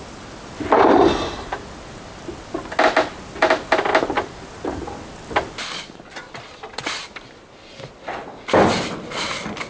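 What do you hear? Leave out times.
Sand and loose stones being scraped and swept off the top of a dry-stone wall with a long-handled tool: irregular scrapes with stones knocking and clinking.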